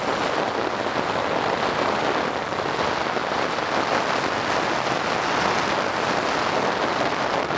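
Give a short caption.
Steady rush of wind over the microphone with road noise from wheels rolling fast on asphalt, from a chase camera following a downhill longboard run.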